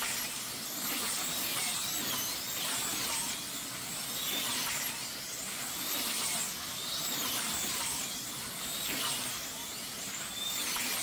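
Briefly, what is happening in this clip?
Electric slot cars racing on a large multi-lane banked track.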